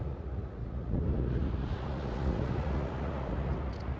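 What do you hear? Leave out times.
Surf washing onto a beach, with wind buffeting the microphone.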